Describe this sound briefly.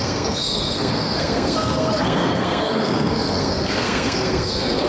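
Basketball game sounds in a gym: the ball bouncing on the court, sneakers squeaking in short high chirps, and players calling out, all echoing in the hall.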